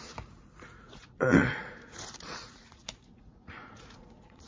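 Paper rustling and handling noise as Bible pages are turned to find a passage, in short irregular bursts. The loudest burst comes about one and a half seconds in.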